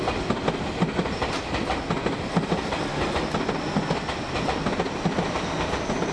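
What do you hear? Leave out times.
Tobu 50090-series electric train pulling away and accelerating past.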